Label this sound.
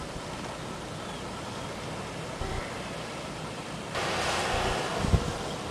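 pickup truck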